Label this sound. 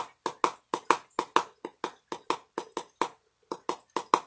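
tapping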